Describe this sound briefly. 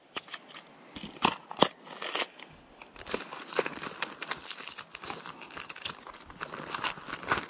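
Footsteps crunching irregularly over dry, stony ground with dry grass.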